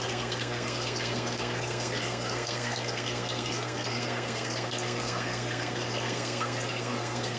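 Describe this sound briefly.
Saltwater reef aquarium's running water: a steady trickle and splash of circulating water with occasional small drips, over a steady low hum of the tank's equipment.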